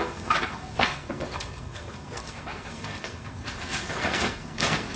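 Threaded steel pipe being screwed by hand into a cast-iron floor flange: faint, irregular scraping and rubbing of the threads and hands against the wood.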